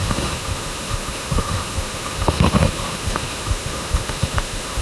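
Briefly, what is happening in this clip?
Handling noise from a spinning rod and reel being worked during a lure retrieve: scattered low knocks and rustling.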